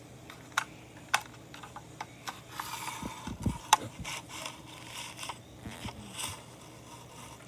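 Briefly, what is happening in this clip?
Handling noise: irregular rubbing and scraping with scattered sharp clicks and a couple of dull thumps.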